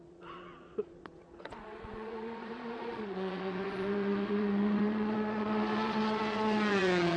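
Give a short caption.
Ralt RT3 Formula 3 car's four-cylinder racing engine at full throttle, coming down the straight and growing louder.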